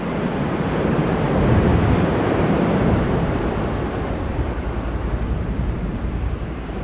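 Sea surf washing onto a beach in a steady noise that swells about two seconds in and again near the end, with wind rumbling on the microphone.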